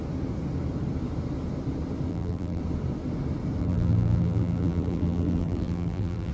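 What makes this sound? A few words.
car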